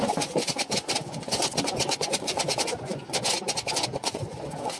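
Red cordless drill-driver running in short bursts with a fast clatter of clicks as it drives threaded studs into wooden ceiling slats.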